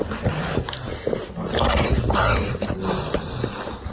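English bulldog breathing heavily and making low noises while gripping a rubber ball in its jaws during tug of war.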